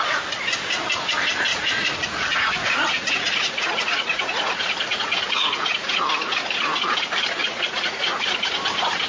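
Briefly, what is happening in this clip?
Mixed waterbird breeding colony of spoonbills, little egrets and cormorants, many birds calling at once. A fast, even chatter runs underneath.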